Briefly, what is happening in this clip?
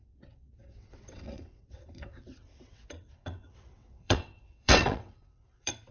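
Hand hammer striking a steel punch to drive out a very tight bolt: an irregular series of sharp metallic blows, some hard and some lighter, in short volleys with pauses between, several leaving a brief ring.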